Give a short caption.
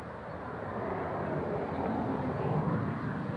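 Military jet engine noise from a formation flypast that includes an F-35A and an A-10C.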